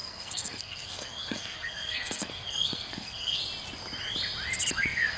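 Dry-forest ambience: a bird calling over and over in short curved notes about twice a second, over a steady high insect whine with a few brief, very high insect buzzes. Soft clicks and crackles are scattered through it.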